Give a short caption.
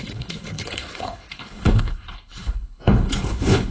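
Motorcycle clear coat being wet-sanded by hand with 1000-grit paper.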